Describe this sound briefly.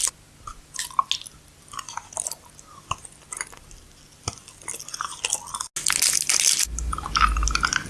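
Close-miked ASMR eating: crunching bites and chewing of food, with sharp crisp clicks.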